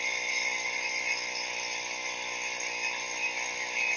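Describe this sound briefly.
A 7 hp rotary tiller's small engine running steadily at high speed with a buzzing, chainsaw-like note.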